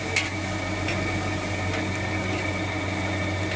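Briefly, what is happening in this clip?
Stir-frying noodles in a wok over a hawker-stall gas burner: a steady burner and extraction-fan roar.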